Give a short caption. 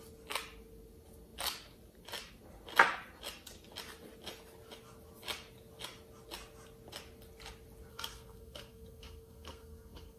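Close-miked eating: chewing and crunching of lotus-stem salad and crisp sesame rice cracker, with light clicks of chopsticks on a dish.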